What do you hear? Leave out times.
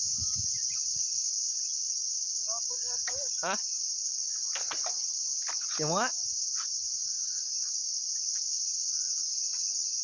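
Loud, steady, high-pitched chorus of insects droning without a break.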